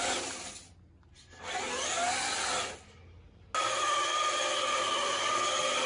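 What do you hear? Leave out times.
Electric RC car's motor and drivetrain whining through short bursts of throttle, about eight, the pitch rising and falling with each.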